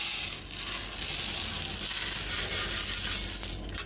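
Freshly roasted coffee beans pouring out of a wire-mesh cage roaster onto a wooden tray: a rattling cascade that comes in two bursts, the second about two seconds in, then a few clicks near the end.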